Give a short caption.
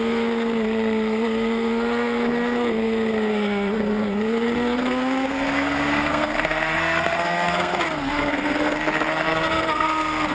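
Yamaha R1's inline-four engine at racing speed, its note rising and falling again and again as the rider accelerates and backs off through the bends, over a rush of wind.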